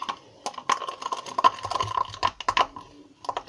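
A spoon stirring a thick, stiff slime mixture in a cup, with irregular clicking and scraping taps against the cup's sides and a short pause near the end.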